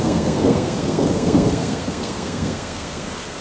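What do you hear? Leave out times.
Steady rain with thunder.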